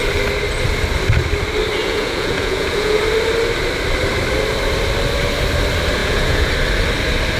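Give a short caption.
Electric go-kart's motor whine rising and falling in pitch as the kart speeds up and slows through the corners, over a low rumble from the kart on the concrete track. A few short sharp knocks.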